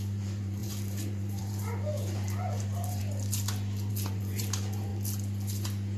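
Soft pats and clicks of hands shaping mashed potato tikki mixture into patties on a plate, over a steady low electrical hum. About two and a half seconds in there is a brief faint whining call.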